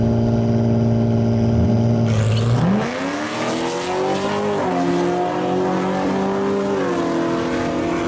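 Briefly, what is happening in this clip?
Acura NSX and C7 Corvette Grand Sport drag racing.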